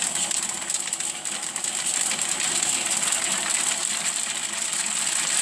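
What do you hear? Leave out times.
Steady mechanical running noise, engine-like, with a constant high whine over it.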